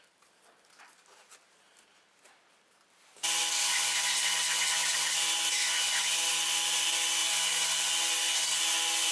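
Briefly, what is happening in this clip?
Belt grinder running steadily as the edge of a leather sheath is sanded against the belt.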